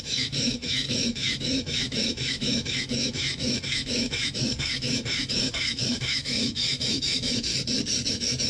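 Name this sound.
sharpening stone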